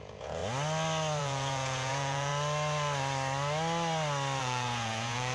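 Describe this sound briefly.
Husqvarna 445 two-stroke chainsaw cutting through a bundle of firewood branches: the engine revs to full throttle, its pitch dipping and recovering as the chain loads up in the wood.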